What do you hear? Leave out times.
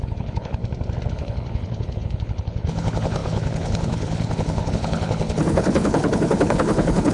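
Helicopter running loudly overhead, a steady engine hum under a fast rotor beat, the sound changing abruptly several times as shots cut.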